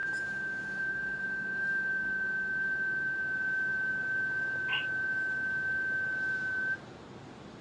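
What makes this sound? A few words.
tone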